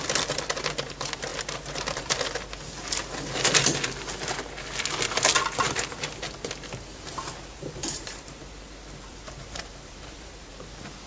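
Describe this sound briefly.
Rats scrabbling and digging about in paper cage bedding: irregular bursts of rustling and crackling with quieter stretches between.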